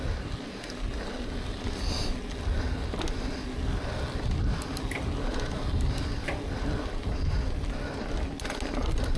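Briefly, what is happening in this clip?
Mountain bike rolling over a dirt trail.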